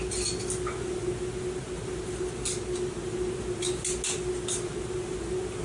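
A few brief, faint scrapes of sandpaper on a metal combination square, taking down high spots to bring the out-of-square tool back into square. A faint steady hum sits underneath.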